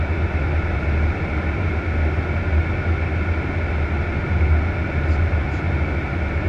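Steady flight-deck noise of a Boeing 737-800 in flight: a constant rush of air over a strong low hum, unchanging throughout.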